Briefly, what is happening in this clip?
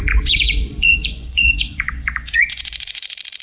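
Quick bird-like chirping and whistling, many short notes sweeping up and down, over a low steady rumble.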